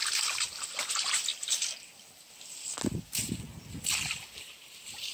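Water splashing and sloshing as a mesh fishing net is worked at the water's edge: a busy stretch of splashing at first, then a few sharp splashes with dull thuds about three and four seconds in.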